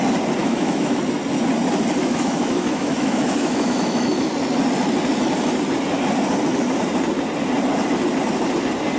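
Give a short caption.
Battery-powered toy trains running on plastic track: a steady, loud whirring and rattling of the small motors and wheels on the rails.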